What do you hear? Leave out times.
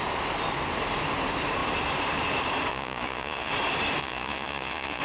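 Passenger railroad coaches rolling across a steel girder bridge: a steady rumble of wheels on rail.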